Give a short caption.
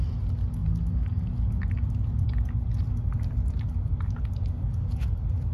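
Small scattered crackling clicks of a hand scratching a shaggy dog's fur, over a steady low rumble.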